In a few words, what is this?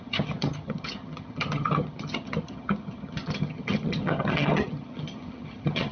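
can opener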